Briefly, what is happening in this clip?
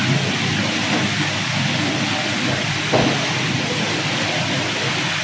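Steady, quiet room noise with a faint low hum. A few faint short taps and scrapes come from a marker and wooden ruler working on a whiteboard.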